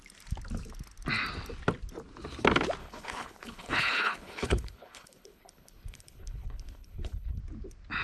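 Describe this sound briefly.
Handling noise aboard a plastic sit-on-top kayak as a landing net and fishing rod are moved about: several sharp knocks of gear against the hull.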